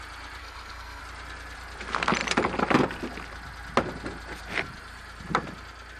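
Engine idling steadily under chunks of broken concrete clattering and knocking in a loaded mini truck's steel dump bed. A burst of clatter comes a little before halfway, then single sharp knocks follow about once a second.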